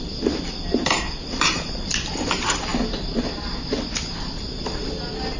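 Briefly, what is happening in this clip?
A metal spoon scraping and clinking against a ceramic bowl while eating noodle soup.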